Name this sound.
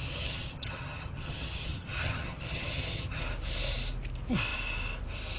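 breathing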